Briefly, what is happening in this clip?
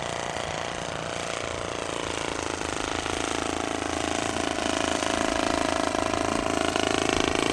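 Kolm 65 cc four-stroke engine of a large radio-controlled model aircraft running in flight. Its pitch sweeps up and down as it passes.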